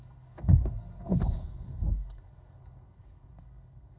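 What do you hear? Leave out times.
A few short, soft knocks and clicks inside a quiet car cabin.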